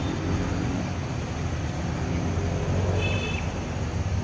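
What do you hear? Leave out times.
Outdoor evening ambience: a low steady rumble with a few short, high chirps scattered through it.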